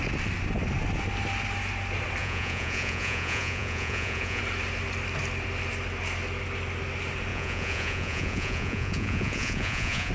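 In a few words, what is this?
wind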